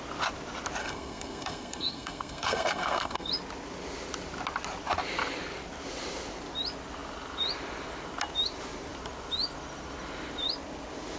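A small bird repeatedly giving a short, high, rising chirp, about one a second from about one and a half seconds in. Scattered sharp clicks and brief rustles of grass underfoot, the loudest click about two-thirds of the way through.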